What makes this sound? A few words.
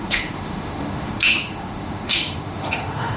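rooster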